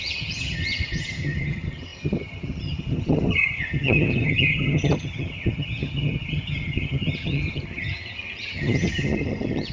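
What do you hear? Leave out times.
Many birds chirping in quick, overlapping calls, with gusts of wind buffeting the microphone in uneven surges.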